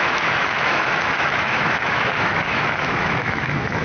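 Large audience applauding, a dense steady clapping that thins slightly near the end.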